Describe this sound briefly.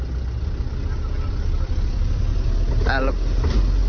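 Mitsubishi Canter diesel engine and road noise heard inside the cab of a moving microbus, a steady low rumble.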